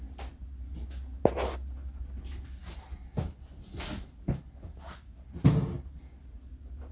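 A few separate knocks and thuds in a small room, the loudest a dull thud near the end, over a low steady hum.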